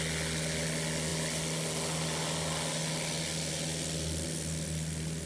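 Single-engine Piper Cherokee light aircraft, its four-cylinder piston engine and propeller at full power on the takeoff roll: a loud, steady drone that fades a little as the plane pulls away near the end.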